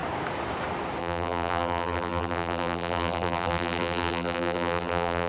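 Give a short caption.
Steady rumble of distant road traffic.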